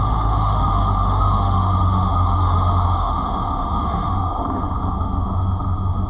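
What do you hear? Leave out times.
Off-road 4x4 engine running continuously as the vehicle drives.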